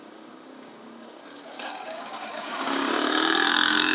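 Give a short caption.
A motor vehicle passing close by.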